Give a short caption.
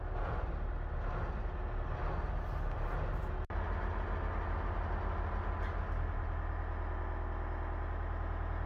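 Detroit Diesel 6-53 two-stroke diesel engine running steadily at the dock.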